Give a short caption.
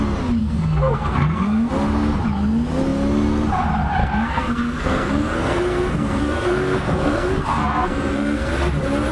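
Turbocharged Lexus 1UZ-FE V8 in a Nissan 200SX drift car, revving up and down again and again through a drift run. Tyres squealing and skidding in repeated bouts.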